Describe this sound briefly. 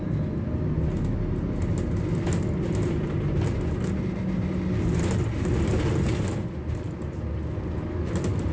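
Cabin sound of a London double-decker bus: the drivetrain hums and shifts in pitch while moving.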